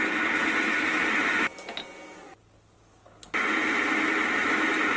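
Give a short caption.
Milling machine spindle running with a twist drill in its chuck, drilling a hole into a steel block as a steady whir.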